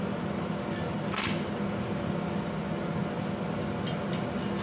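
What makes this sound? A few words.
welding arc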